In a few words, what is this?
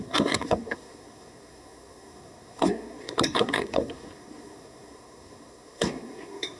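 rifle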